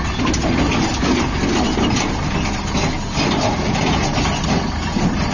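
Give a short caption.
Sonalika DI 47 RX tractor's three-cylinder diesel engine idling.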